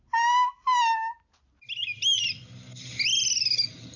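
People imitating the call of a dusky-capped flycatcher with their voices. First come two short high-pitched vocal calls, then higher whistled calls, the last one longer, rising and then falling.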